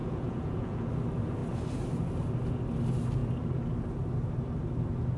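Steady engine and road noise inside a moving car's cabin: a continuous low hum with no sudden events.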